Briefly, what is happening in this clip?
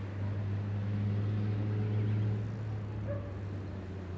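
Street traffic.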